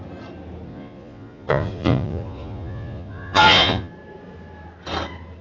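Steel pan clanking against the metal grate of a gas stove as it is handled and lifted off the burner: several separate knocks, the loudest about three and a half seconds in with a brief metallic ring.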